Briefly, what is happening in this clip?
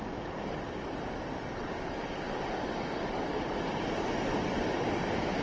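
Ocean surf churning and splashing around a wading angler, with wind buffeting the microphone: a steady rushing noise that never lets up.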